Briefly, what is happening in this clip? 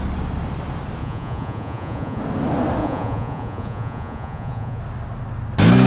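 Car engine rumbling low.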